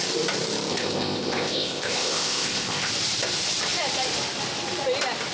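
Noodles stir-frying on a flat griddle with a steady sizzle, while a metal spatula scrapes and clacks against the griddle plate again and again as it tosses them.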